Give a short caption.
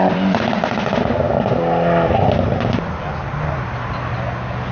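Classic cars racing past one after another on a closed tarmac road stage, engines revving hard through the bends. The engine notes climb as the cars accelerate away.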